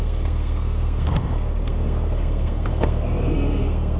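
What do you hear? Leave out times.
Steady low mechanical rumble that runs without change, with a few faint clicks and taps on top.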